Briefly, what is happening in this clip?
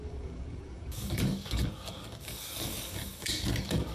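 Metal hand tools clinking, knocking and scraping on chrome bathtub fittings: a screwdriver at the overflow cover plate and a pipe wrench on the tub spout as they are taken off. Irregular short knocks.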